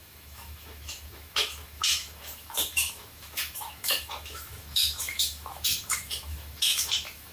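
People chewing and lip-smacking while eating octopus-shaped bread: an irregular run of short wet clicks and smacks, about two a second.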